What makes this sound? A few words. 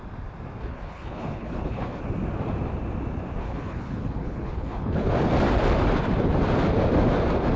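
wind noise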